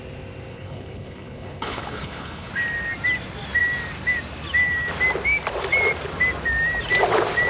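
About two and a half seconds in, a person starts whistling a slow string of short, steady high notes, like a simple tune. Under it is a soft outdoor hiss of wind and water, which starts about one and a half seconds in after near-quiet room tone.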